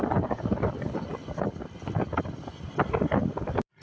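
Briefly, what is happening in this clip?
A vehicle ride.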